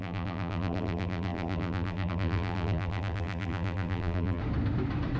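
Reverchon spinning wild-mouse coaster car rolling along its steel track, making a fast, even rattle over a steady low rumble.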